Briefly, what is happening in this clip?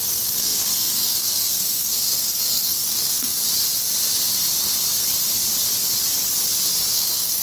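Steady high-pitched hissing drone of a summer cicada chorus, with faint pulsing in it.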